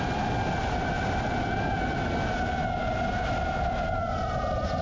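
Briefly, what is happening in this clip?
Electric motors and propellers of an FPV drone whining steadily under heavy wind rush.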